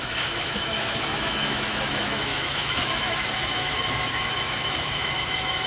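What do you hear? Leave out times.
Norfolk & Western 611, a J-class 4-8-4 steam locomotive.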